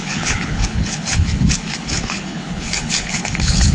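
Wooden pepper mill grinding peppercorns: a rapid, irregular run of dry clicks and crackles as the mill is twisted.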